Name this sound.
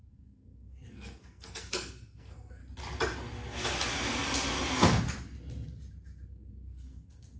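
cordless drill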